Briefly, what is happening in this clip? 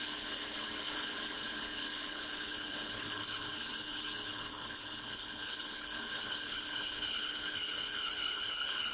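A rotating glass-cutting wheel grinding into a glass vessel pressed against it. It makes a steady high whine with squealing tones that drift slowly lower.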